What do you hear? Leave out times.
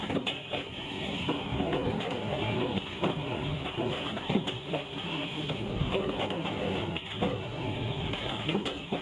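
Loud, continuous mechanical clatter and rattling, peppered with frequent small knocks.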